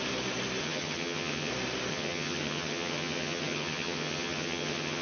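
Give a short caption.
Countertop blender motor running at a steady speed, churning sea moss, aloe and water into a creamy, frothy liquid.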